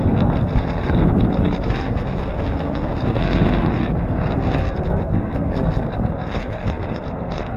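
Wind buffeting the microphone of a bicycle-mounted camera while riding, over a steady road rumble that swells twice, with light rattles throughout.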